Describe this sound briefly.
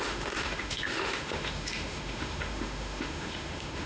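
Crisp bites into a piece of unripe green mango and close-up chewing.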